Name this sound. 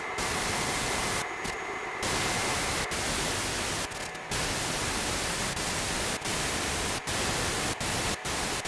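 airbrush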